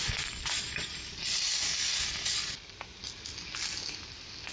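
Sausages sizzling in a non-stick frying pan, loudest around the middle, with a few light clicks of a fork against the pan as they are turned.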